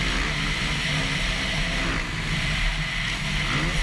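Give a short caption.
Dirt bike engine heard from the bike itself, revving up and falling back again and again as the rider accelerates and brakes around a motocross track, over a steady low rumble of wind on the microphone.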